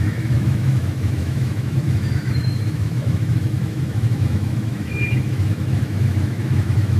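A steady low background rumble with no clear change or events.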